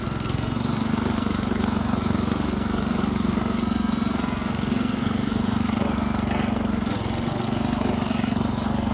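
1968 Sears Suburban 12 garden tractor's engine running at a steady speed while the tractor drives across grass.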